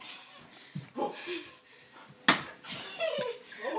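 Padded boxing gloves landing punches: a few short hits, the loudest a single sharp smack about two and a half seconds in.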